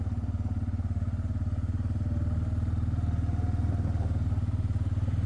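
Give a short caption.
Four-wheeler (ATV) engine running steadily at an even pace: a low, constant hum.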